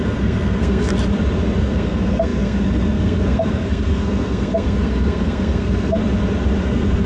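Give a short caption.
A 2022 Ford F-150 Lightning electric pickup on the move, heard from inside the cab: a steady low rumble of road and tyre noise with no engine running.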